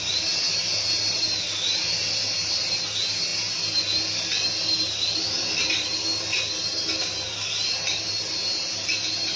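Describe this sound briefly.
Small electric motors and coaxial rotors of a toy RC helicopter whining at high pitch as it hovers, the pitch dipping and recovering over and over.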